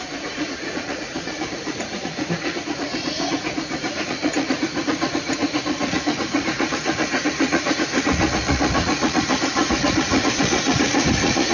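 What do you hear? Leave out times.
Kerr Stuart 0-6-0 tank steam locomotive working uphill with three coaches, its regular exhaust beats growing steadily louder as it approaches.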